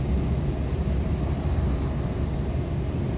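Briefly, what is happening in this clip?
Inside an LVS-97K tram under way: a steady running rumble of wheels on rails, with a hum whose pitch shifts now and then.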